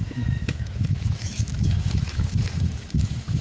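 A hand squeezing and mixing a wet chilli-and-egg masala paste in a steel bowl: irregular soft squelches and low thumps, with a few brief clicks.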